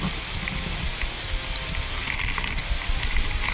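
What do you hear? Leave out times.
Rumbling handling and movement noise from a body-worn camera as its wearer moves about holding a Nerf blaster, with a few sharp clicks and knocks.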